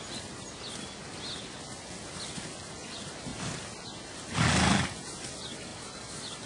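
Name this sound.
horse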